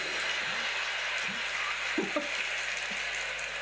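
A live comedy audience applauding and laughing after a punchline: a steady wash of clapping, with a few short chuckles.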